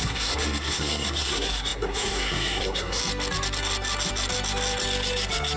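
Bent hollowing tool cutting inside a spinning box elder vase blank on a wood lathe: a steady scraping rub as shavings are thrown out of the opening, over the lathe's running hum.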